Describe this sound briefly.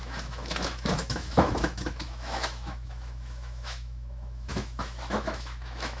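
Plastic bag crinkling and foam packing rustling and rubbing as a network switch is pulled out of its cardboard box and unwrapped, with a few sharp knocks, over a steady low hum.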